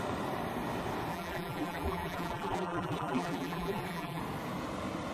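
Handheld butane blowtorch burning with a steady, continuous rushing hiss while it is used to singe a cow's leg.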